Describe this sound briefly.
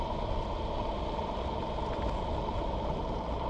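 Electric scooter riding at speed: a steady motor whine over wind buffeting the microphone and tyre rumble on asphalt.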